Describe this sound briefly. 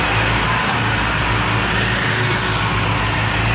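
Diesel tractor engine running steadily under load, pulling a trolley heavily loaded with sugarcane that has got stuck in the field.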